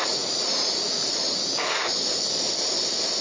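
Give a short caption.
Steady high hiss of a hand torch's flame playing on a blob of solder paste, with a few short pops standing out over it.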